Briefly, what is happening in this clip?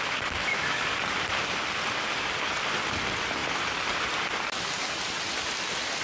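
Meat patties sizzling in hot oil in a frying pan.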